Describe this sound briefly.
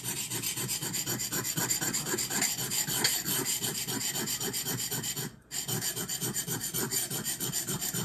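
Steel knife edge (Victorinox Grand Maitre santoku) being ground straight down on a 400-grit super vitrified diamond water stone, making rapid back-and-forth rasping strokes. This is a tip repair, taking the edge down to remove a bent tip.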